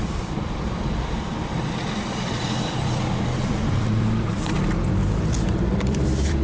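A car engine running, heard from inside the cabin, with a low steady hum that grows a little louder partway through. A few short knocks come from the camera being handled and set in place.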